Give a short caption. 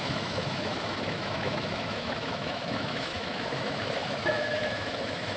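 Water splashing and pouring as Asian elephants bathe and play in a shallow pool.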